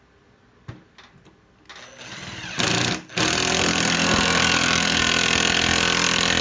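A cordless drill's motor spins up with a rising whine about two seconds in and stops briefly. It then runs loud and steady under load, boring into very hard wood. A few light clicks come before the motor starts.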